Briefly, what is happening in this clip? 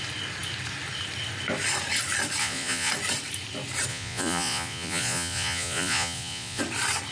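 Sugar syrup bubbling and sizzling in an aluminium wok, a steady hiss.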